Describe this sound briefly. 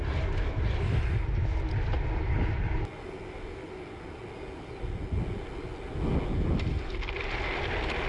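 Wind buffeting the microphone of a camera riding on a bicycle.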